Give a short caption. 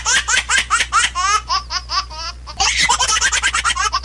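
A baby laughing in quick, repeated bursts.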